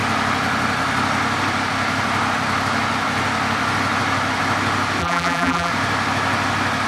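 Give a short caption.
2002 Honda Interceptor 800 V4 engine with an aftermarket Staintune exhaust. There are a few clicks at the controls.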